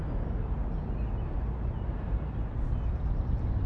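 Low, steady rumbling noise of wind and water at a canoe's waterline, heard through an action camera's microphone mounted just above the water.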